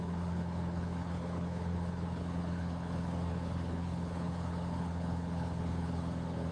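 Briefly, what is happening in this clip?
Cessna 180's six-cylinder Continental O-470 engine and propeller running steadily at take-off power through the climb-out, heard from inside the cabin as a loud, even drone.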